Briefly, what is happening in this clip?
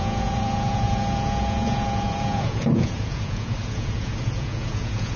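Small DC gear reduction motor of the car-wiper type running with a steady whine.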